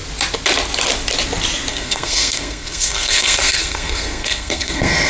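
Handling noise of camera gear: scattered hard plastic clicks and a short rubbing scrape as a flash unit and a camera are fitted together by hand.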